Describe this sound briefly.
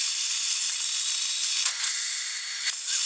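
Xtreme CNC plasma table's torch cutting 6 mm steel plate: a steady high hiss of the arc and air jet, broken by several short, sharp clicks.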